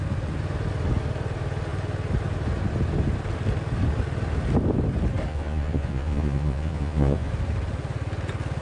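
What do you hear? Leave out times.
Honda motor scooter engine running steadily while riding slowly, with a low rumble and wind buffeting the microphone.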